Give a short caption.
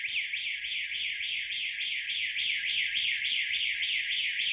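Security alarm siren set off in a test, sounding loud and continuous.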